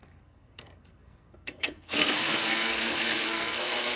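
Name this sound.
cordless ratchet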